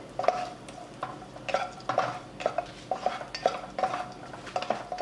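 A spatula stirs cashew nuts frying in ghee in a wok. It scrapes and knocks against the pan about twice a second over the sizzle of the frying.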